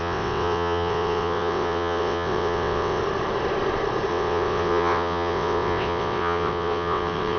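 Steady hiss of water spraying from a garden hose wand onto an upturned RC truck, with a faint steady hum underneath.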